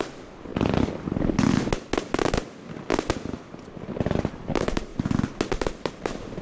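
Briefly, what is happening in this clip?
Aerial firework shells bursting in a dense, irregular run of sharp bangs, with lower booming between them, during a fireworks show.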